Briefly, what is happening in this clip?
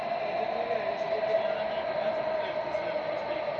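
Delhi Metro Magenta Line train running between stations, heard from inside the car.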